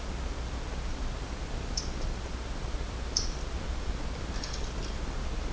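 A few faint computer keyboard keystrokes, single clicks and a short run near the end, over a steady low electrical hum.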